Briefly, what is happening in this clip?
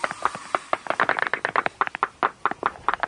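Airsoft gunfire.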